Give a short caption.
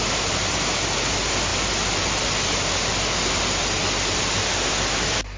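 Waterfall pouring over a rock face into a pool, a steady, dense rush of water.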